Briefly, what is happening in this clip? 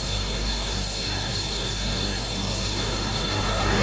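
Steady electrical mains hum and buzz on a home-video recording, a stack of steady tones.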